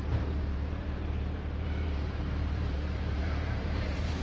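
Steady low engine hum with a wash of traffic noise, unchanging throughout.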